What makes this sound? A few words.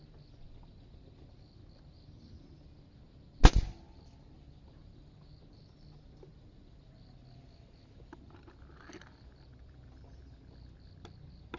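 air rifle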